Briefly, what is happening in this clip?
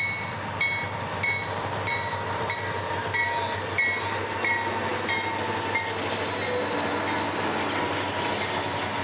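Diesel freight locomotive's air horn sounding two blasts: a short one.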